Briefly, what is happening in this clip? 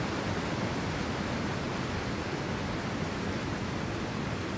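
Big Niagara Falls' white water pouring over rock ledges: a steady, even rushing.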